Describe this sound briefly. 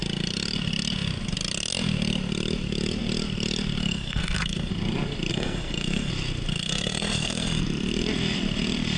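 Small stunt motorcycles running in short throttle bursts, the engine note rising and falling as the bikes are wheelied and ridden past. Several sudden loud revs stand out.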